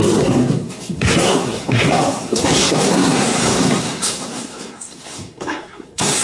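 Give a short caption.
Movie bar-fight sound: a run of loud crashes and thuds with glass breaking and shattering, mixed with men's grunts.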